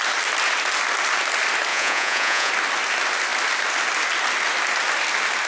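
Audience applauding, starting a moment in and holding steady.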